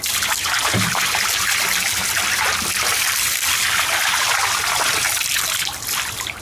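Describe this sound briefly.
Water from a watering can pouring into a garden pond in two main bouts.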